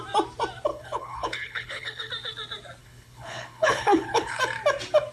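A woman laughing in quick repeated bursts that trail off, then a second fit of laughter after a short pause.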